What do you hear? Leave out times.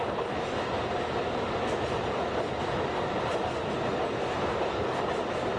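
Alishan Forest Railway narrow-gauge train running steadily.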